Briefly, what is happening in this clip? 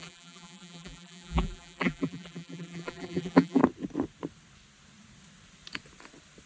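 Stones knocking and scraping against one another as flat rocks are handled and set by hand into a stacked-stone wall. Scattered sharp clacks come in clusters.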